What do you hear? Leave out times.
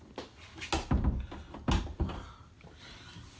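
Door being handled: a series of sharp knocks and thumps, about seven of them.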